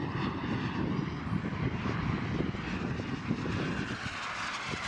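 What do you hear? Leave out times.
Small gas-turbine engines of radio-controlled model jets in flight: a loud, steady rush with a high whine.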